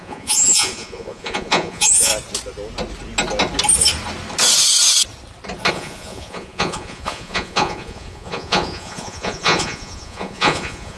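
Hand work on rusty locomotive bolts: a few short high squeaks, a brief loud rushing noise about four and a half seconds in, then a run of irregular metallic clicks and taps.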